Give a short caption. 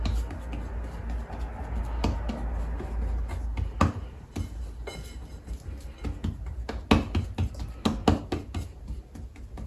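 Hands working at a kitchen counter: soft rubbing and handling, with a few sharp knocks.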